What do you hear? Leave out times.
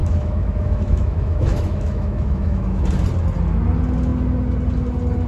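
Alexander Dennis Enviro400 double-decker bus driving, heard from inside the passenger saloon.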